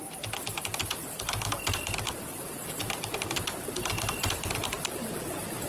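Typing on keys: several quick bursts of key clicks with short pauses between them.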